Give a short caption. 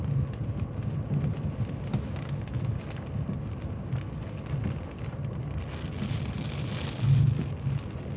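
Heavy rain pattering and drumming on a car's windshield and body, heard from inside the cabin while driving, over a low, uneven rumble.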